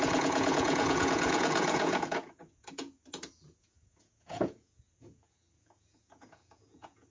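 Sewing machine stitching at a fast, even rate, stopping abruptly about two seconds in. A few light clicks and knocks follow.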